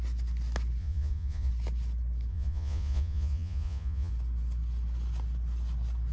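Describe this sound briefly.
Fabric rustling and crumpling as a small sewn cotton basket is turned right side out by hand, with faint scattered clicks, over a steady low hum.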